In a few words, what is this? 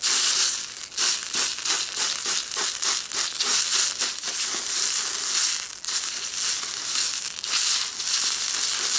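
frying steak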